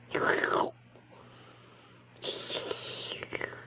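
A person making two breathy, whispered hissing sounds: a short one about half a second in, and a longer one in the second half. A faint steady low hum runs beneath.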